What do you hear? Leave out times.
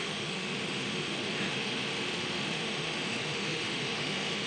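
CNC wood cross-cut saw running with its workshop machinery, making steady loud noise.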